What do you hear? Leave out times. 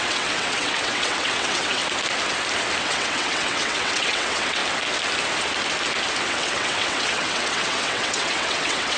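Steady rain falling on window glass: an even hiss with many single drops tapping sharply throughout.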